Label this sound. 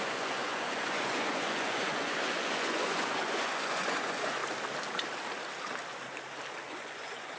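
waves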